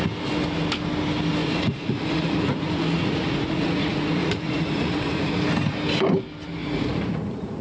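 Old wooden scythe-nib pieces and their iron nib-irons being handled and set down on a wooden bench: scattered light knocks and clacks, with one loud knock about six seconds in. A steady low hum runs underneath and stops near the end.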